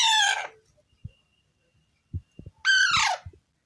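Young Alexandrine parakeet giving two short, harsh squawks that fall in pitch, one at the very start and one about three seconds in, while it is being hand-fed a biscuit. A few faint soft taps come between the calls.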